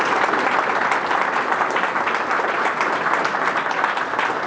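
Audience applauding: many hands clapping together in a steady, dense patter.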